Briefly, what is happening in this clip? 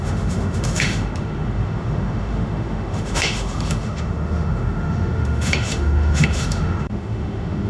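Kitchen food-prep sounds: sharp, irregular knocks and clicks of utensils, about a dozen of them, over a steady low hum.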